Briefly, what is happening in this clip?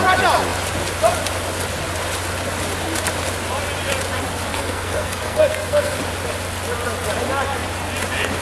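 Scattered shouts and calls from water polo players and spectators over a steady low hum.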